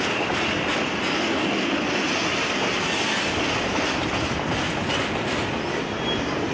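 Freight train of boxcars, tank cars and covered hoppers rolling past: a steady rumble of steel wheels on rail, with repeated clicks as the wheels cross rail joints.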